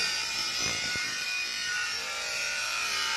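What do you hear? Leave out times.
Steel shovel blade ground against the wheel of a small electric bench grinder to sharpen its edge.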